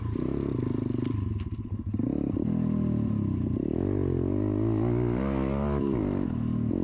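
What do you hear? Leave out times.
Dirt bike's single-cylinder engine, heard from the rider's seat, revving up and down over and over as it is ridden along a rough forest trail.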